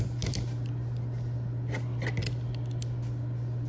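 A few light metallic clicks as the chrome nested sockets of a Klein 7-in-1 nut driver are worked into its handle: two in the first half-second and a few more around two seconds in. A steady low hum runs underneath.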